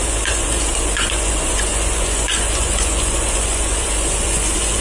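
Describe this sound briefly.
Frying onions, mint and chicken sizzling faintly in a metal pot.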